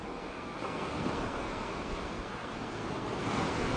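Small surf waves breaking and washing up the sand at the shoreline, a steady rushing wash, with wind buffeting the microphone.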